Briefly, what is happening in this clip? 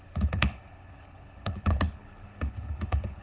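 Typing on a computer keyboard: several short bursts of keystrokes with pauses between them.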